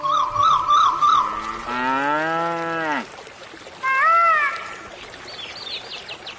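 A cow mooing: one long low moo that rises and then drops away, followed by a shorter, higher call, with small birds chirping. It opens with a warbling high tone.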